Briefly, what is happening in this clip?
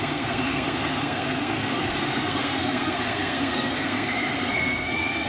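Bell 206 JetRanger's Allison 250 turbine engine starting.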